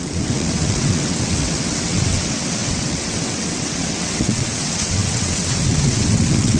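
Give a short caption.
Derecho thunderstorm: a steady hiss of wind and rain.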